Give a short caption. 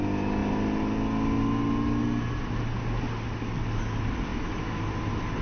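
Kawasaki Z900RS inline-four engine pulling under way.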